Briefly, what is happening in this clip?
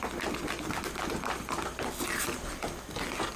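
Rubber spatula stirring thick matcha custard cream in a small saucepan, scraping the bottom with many quick, irregular clicks and wet sounds. The custard has thickened, the stage where it scorches most easily, so it is stirred without a break.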